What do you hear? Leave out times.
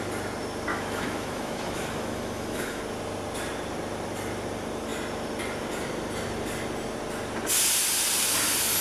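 Merseyrail electric multiple unit standing at the platform with a steady hum.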